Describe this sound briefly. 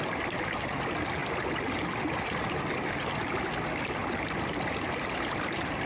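Shallow mountain stream rushing steadily over a rocky bed, a constant splashing rush of water.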